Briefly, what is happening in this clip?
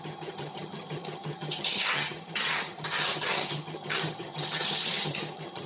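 CNY E900 computerized embroidery machine stitching a design in its hoop, the needle going at a steady, rapid rhythm over a steady motor hum.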